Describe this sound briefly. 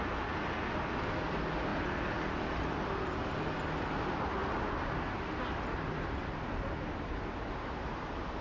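Steady city street noise: road traffic running past, a continuous mix of car and engine sound.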